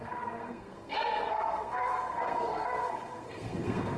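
A dog barking repeatedly during an agility run, high-pitched barks starting about a second in and coming roughly twice a second.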